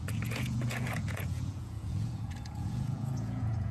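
A steady low rumble, with several sharp clicks from about half a second to a second in as die-cast toy cars are handled in a cardboard box.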